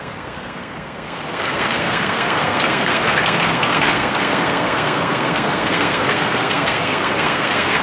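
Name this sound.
rain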